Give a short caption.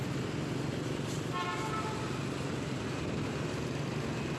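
Loud, steady motorbike and scooter traffic noise heard from a moving motorbike, with a low engine and road hum. Horns toot several times.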